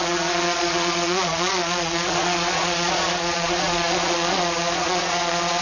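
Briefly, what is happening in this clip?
DJI Phantom 3 Advanced quadcopter's four motors and propellers running.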